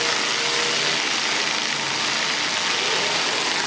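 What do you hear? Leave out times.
Several demolition derby car engines running and revving together in a loud, continuous din, their pitch rising and falling as the drivers work the throttles.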